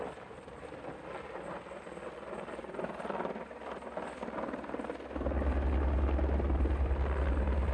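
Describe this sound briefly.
Helicopter flying across the valley and descending to land, its rotor and engine running throughout.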